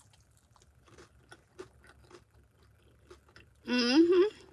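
Close-up mouth sounds of a person chewing a hash brown: faint, irregular soft crunches and clicks. About four seconds in comes a short hummed vocal sound with closed lips, louder than the chewing.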